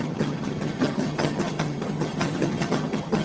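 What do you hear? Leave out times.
Freight train rolling past at close range, its steel wheels clicking over the rail joints in a steady clickety-clack. The cars are covered hoppers giving way to centerbeam flatcars.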